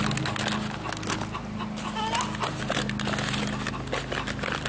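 A bag of seed potatoes rustling and crinkling as potatoes are pulled out of it by hand, over a steady low hum.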